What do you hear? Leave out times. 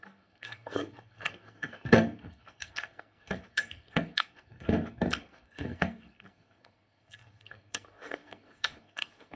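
Close-miked chewing of a mouthful of food eaten by hand, with wet mouth clicks and bites coming in bursts separated by short pauses.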